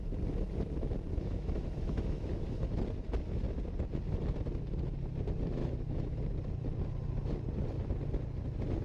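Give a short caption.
Vehicle driving at highway speed: steady engine and road noise, with wind on the microphone.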